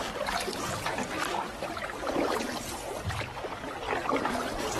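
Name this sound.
canoe paddle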